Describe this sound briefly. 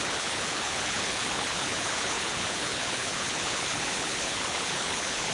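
Steady, loud rushing hiss of air streaming past a camera mounted on the wing of an L-39 Albatros jet in flight. It runs flat and unbroken, with no engine tone standing out.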